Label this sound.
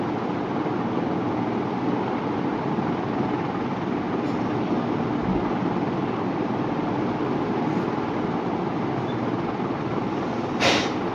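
background noise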